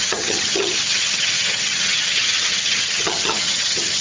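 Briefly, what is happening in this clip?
Floured mahi-mahi fillets sizzling steadily as they fry in olive oil in a sauté pan.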